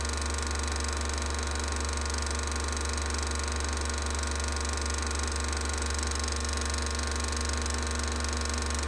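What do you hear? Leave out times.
Steady mechanical running noise with a strong low hum that does not change when the picture cuts: a 16mm cine projector running while the silent film is transferred.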